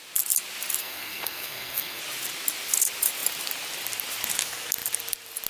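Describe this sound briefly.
Scattered light clicks and taps of small split kindling sticks being handled and set into a homemade tin-can wood stove.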